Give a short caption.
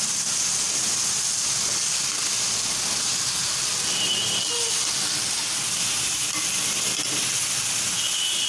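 Minced chicken sizzling in oil in a stainless steel pot as it is bhuna-fried, stirred with a spoon that scrapes and knocks against the pot.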